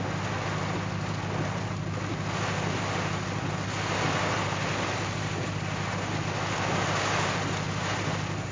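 Thunderstorm rain and wind on a pickup truck, heard from inside the cab: a steady rush of rain on the windshield and roof that swells and eases a few times with the gusts, over the low steady hum of the truck's idling engine.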